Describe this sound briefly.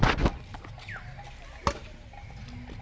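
Badminton rackets striking a shuttlecock during a rally.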